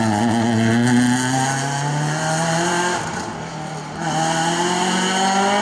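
Citroën Saxo rally car's four-cylinder engine revving hard as it accelerates away, its pitch climbing. Just past the middle the sound drops away for under a second, then the engine climbs in pitch again.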